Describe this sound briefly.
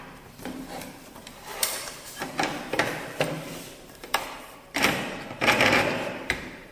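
Handling noise from a Makita HS004G cordless circular saw that is not running: irregular clicks, knocks and rubbing as its blade guard and base are moved by hand.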